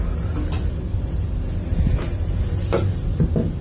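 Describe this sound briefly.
A few light knocks and taps as two bitter gourds and a kitchen knife are set down and handled on a counter.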